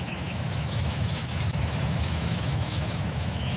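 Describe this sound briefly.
Swamp-side ambience: a steady high-pitched insect drone over a low rumble.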